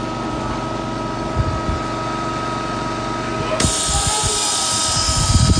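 Vita Vacumat 6000 M porcelain furnace running under vacuum, a steady machine hum with a high whine. About four seconds in, a sudden hiss of air starts as the vacuum is released.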